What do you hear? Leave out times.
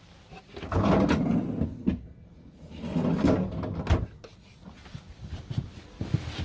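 Cupboard doors and drawers in a motorhome interior being opened and shut.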